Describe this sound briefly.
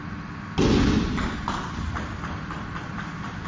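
Table tennis rallies: the ball clicks in quick runs off rackets and table, with pauses between points.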